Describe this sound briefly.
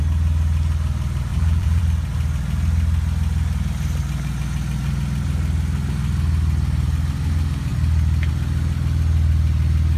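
1979 BMW 635CSi's straight-six engine idling steadily.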